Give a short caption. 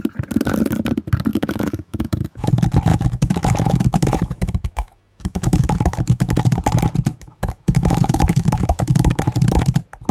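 Typing on a computer keyboard: rapid key clicks in runs, broken by a few short pauses.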